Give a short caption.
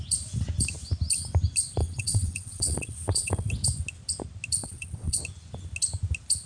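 Typing on a smartphone's touchscreen keyboard.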